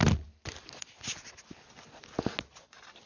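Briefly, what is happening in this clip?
Aluminium foil crinkling and rustling in irregular bursts, with small clicks, as the wax gasifier stove is smothered to put out its flame.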